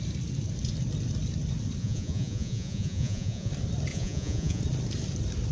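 Footsteps of a person walking on a wet path, with a steady low rumble of handling noise and a few faint taps.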